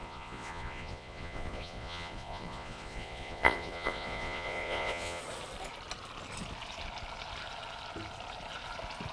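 Chicken pieces sizzling faintly in glaze in a non-stick frying pan, with a wooden spatula scraping and tapping as they are turned. A sharper click comes about three and a half seconds in.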